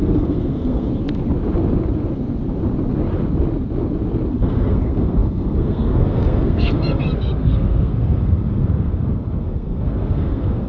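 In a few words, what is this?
horse hooves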